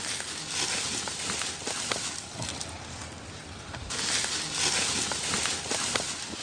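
Rustling and crackling of twigs and leaves with scattered small snaps, swelling twice.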